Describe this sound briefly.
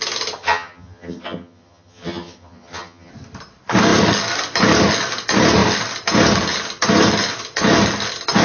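Poulan Pro 40cc two-stroke chainsaw engine being pull-started on choke: a quick string of pulls on the recoil starter.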